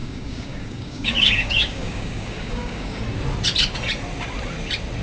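Pet budgerigars chirping in their cage: a burst of high chirps about a second in, then a few short scattered chirps.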